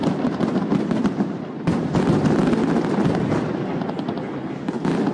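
Aerial fireworks going off in quick succession: a dense run of crackling pops and bangs from bursting shells, easing briefly about one and a half seconds in before a fresh loud salvo.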